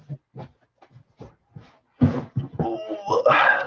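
A few faint clicks, then a person's voice in the second half, unclear vocal sounds without distinct words.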